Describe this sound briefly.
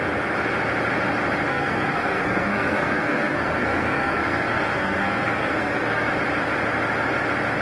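Noto Railway NT200 diesel railcar idling at a standstill with a steady engine hum.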